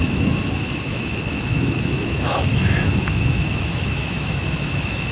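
Low rumble of rolling thunder from a nearby thunderstorm, continuing without a break, with insects trilling steadily at a high pitch underneath.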